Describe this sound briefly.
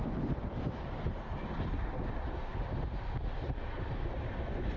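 Passenger train running at speed, heard at an open coach window: the rush of wheels on rail and air.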